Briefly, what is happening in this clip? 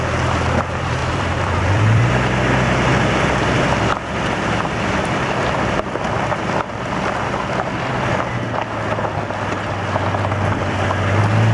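1998 Jeep Cherokee driving slowly off road: its tyres roll over a sandy, twig-strewn dirt track with a steady gritty hiss. Under it the engine runs with a low hum that steps up and down in pitch several times as the throttle changes.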